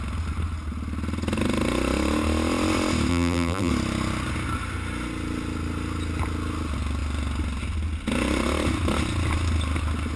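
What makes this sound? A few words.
ATV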